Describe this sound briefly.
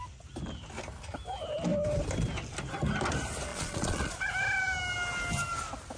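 A flock of chickens clucking and calling.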